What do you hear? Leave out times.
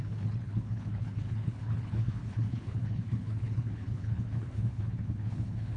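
Boat motor running steadily under way: an even, low drone with water and wind noise over it.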